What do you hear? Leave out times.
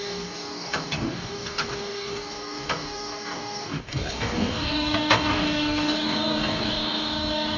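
A machine whirring with steady hum tones and scattered clicks.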